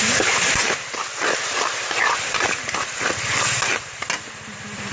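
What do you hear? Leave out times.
Metal spatula scraping and knocking against a steel wok during stir-frying, with oil sizzling. A loud sizzle of garlic and chili frying in oil comes first.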